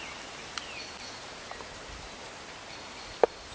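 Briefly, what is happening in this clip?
Woodland ambience.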